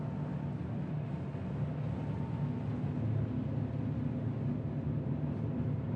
isola giudecca, Venezia VE, Italien - Venice - Vaporetto 4.1
On a Vaporetto taxi boat in the late afternoon on a sunny July evening. The sound of the motor, passengers and water in a refreshing wind.
international ambiences
soundscapes and art spaces
Veneto, Italia, 13 July 2022, 18:30